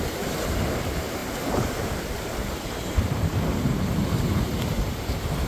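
Sea surf washing among rocks, with wind buffeting the microphone in a low, uneven rumble.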